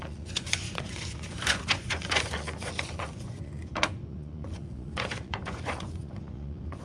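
Printed paper sheets being handled and rustled, with a run of crisp crinkles and light taps that thin out after about four seconds, over a low steady hum.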